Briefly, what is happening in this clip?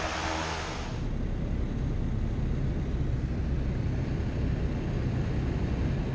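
A propeller plane's engine running nearby, with a loud hiss over a stack of steady tones.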